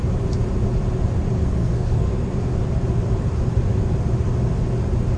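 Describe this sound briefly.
Steady rumble of a moving Amtrak California Zephyr passenger car, wheels rolling on the rails, heard from inside at the rear of the last car.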